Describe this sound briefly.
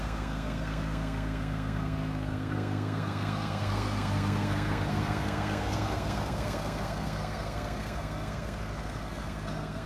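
Red compact tractor's engine running steadily as it pulls a Bush Hog rotary mower through grass.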